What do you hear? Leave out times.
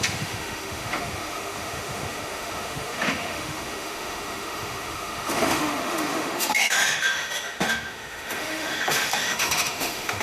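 Automatic horizontal tapping machine running through its cycle: a steady motor hum with a constant tone, metallic clicks and clinks, and a whine that slides in pitch during each working stroke.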